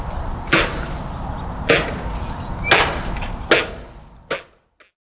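Small outboard motor being pull-started: five quick zipping yanks of the recoil starter cord, about one a second, the last one weaker, without the engine catching. Then the sound cuts out.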